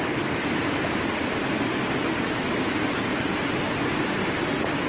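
Steady rushing hiss of a river and its falls, even throughout, with one short click about four and a half seconds in.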